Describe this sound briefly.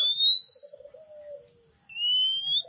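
Male Oriental magpie-robin (kacer) singing.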